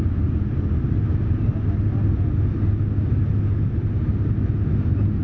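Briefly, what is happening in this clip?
Steady cabin drone of a Fokker 50's twin turboprop engines and six-blade propellers in the climb after takeoff: an even rushing noise with a constant low propeller hum.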